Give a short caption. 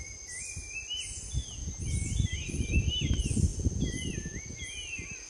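Bushland ambience: a steady high-pitched insect drone with repeated runs of short chirping calls throughout.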